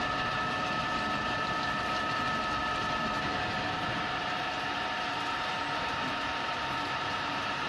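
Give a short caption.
CNC milling machine slot-milling a metal ring in automatic mode: the spindle and end mill cut steadily, a constant whine of several high tones over a grinding cutting noise.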